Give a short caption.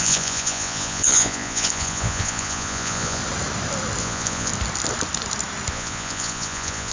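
Dying campfire's glowing embers crackling and ticking.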